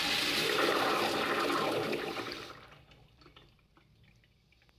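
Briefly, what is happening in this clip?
Crane blowout urinal flushing through its Sloan flushometer valve.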